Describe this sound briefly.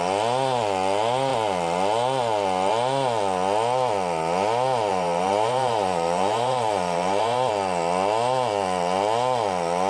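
Large two-stroke chainsaw ripping lengthwise along a big log to cut a beam, running under load with its engine note rising and falling in a steady rhythm.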